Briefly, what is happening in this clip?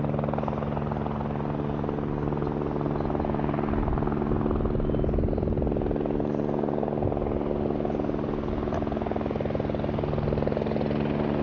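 A light helicopter flying.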